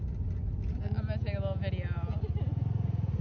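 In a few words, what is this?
tuk-tuk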